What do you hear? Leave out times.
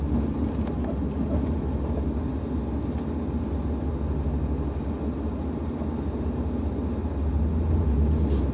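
Straight-piped exhaust of a 1998 Dodge Dakota, heard from inside the cab. It rumbles low at light throttle.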